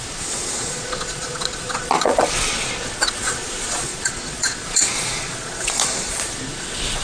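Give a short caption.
Light scattered clicks and taps of a screwdriver and small metal parts as a dial indicator bracket is unscrewed and lifted off an old radio chassis.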